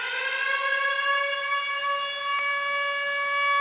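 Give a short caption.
Air-raid siren wailing.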